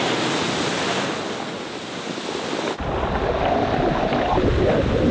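Surf breaking and washing over a pebble shore, a steady hiss of foam and water. About two and a half seconds in, the sound changes to water sloshing and splashing right against a surfboard-mounted camera at water level, with a heavy low rumble of water and wind buffeting the microphone.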